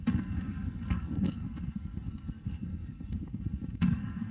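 Distant aerial fireworks shells going off: a sharp boom about a quarter second in and another near the end, with a few smaller pops between, over a steady low rumble.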